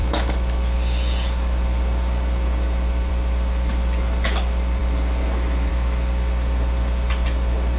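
Steady electrical mains hum, with a few sharp clicks about half a second in, about four and a half seconds in and near the end.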